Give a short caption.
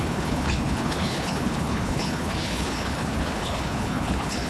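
Thunder rumbling low and dying away over a steady hiss.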